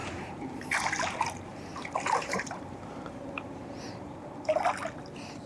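A hooked herabuna (Japanese crucian carp) splashing at the water's surface in about four short bursts as it is played in toward the landing net.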